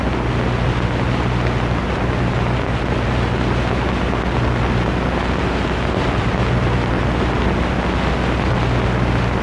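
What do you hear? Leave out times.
Background noise of an old film soundtrack: a steady low mains hum under an even hiss.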